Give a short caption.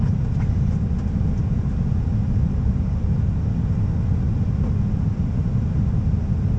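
Steady low rumble inside an Airbus A320 cockpit in flight: airflow and engine noise.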